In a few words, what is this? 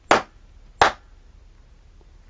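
hand claps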